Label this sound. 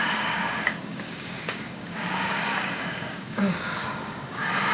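breathing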